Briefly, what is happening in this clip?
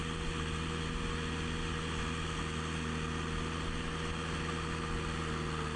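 Kubota M6040SU tractor's diesel engine running steadily as its front blade pushes soil.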